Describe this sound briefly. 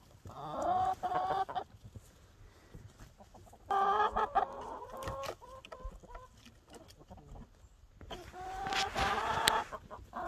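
Backyard hens clucking in several separate bouts of quick, repeated calls.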